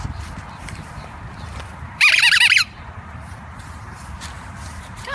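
A short burst of about four quick, high-pitched squeaks, each rising and falling in pitch, about two seconds in, over a steady low outdoor rumble.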